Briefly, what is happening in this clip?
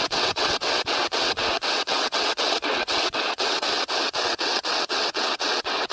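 P-SB7 spirit box sweeping the radio band.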